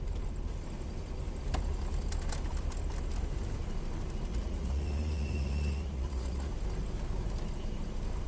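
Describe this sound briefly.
Engine and road noise of a Pontiac Trans Am–based KITT replica heard from inside the cabin while driving, steady throughout, with a few brief faint high squeaks now and then. The fan belt is making an abnormal noise.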